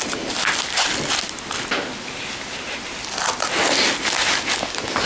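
Velcro patch being pressed onto a nylon harness vest: faint scattered crackles and rustles of the hook-and-loop catching, with a denser cluster about three and a half seconds in.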